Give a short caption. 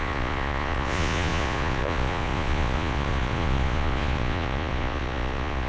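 Jet airliner engine noise, a steady rumble with a faint whine, growing gradually louder as the aircraft approaches on final.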